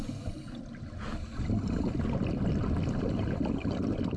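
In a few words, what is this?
scuba bubbles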